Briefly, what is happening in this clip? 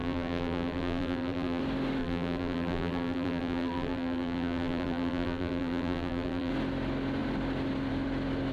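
Speedboat engine running steadily at constant speed, a continuous drone over a hiss of rushing water.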